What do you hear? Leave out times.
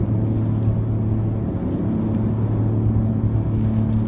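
Small plane's engines running at takeoff power, heard from inside the cabin: a loud, steady drone with a deep hum.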